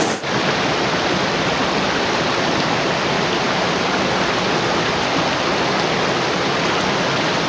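Mountain creek running fast over rocks and small cascades: a steady, even rush of water.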